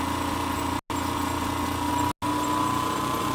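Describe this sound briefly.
A half-horsepower variable-speed electric motor spinning a bolt-on Franklin aircraft-engine alternator on a test bench, a steady hum and whine with the alternator charging under a landing-light load.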